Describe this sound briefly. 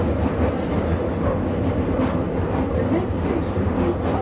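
London Underground Northern Line train (1995 stock) running through the tunnel, heard from inside the carriage: a loud, steady rumble with wheel-on-rail clatter.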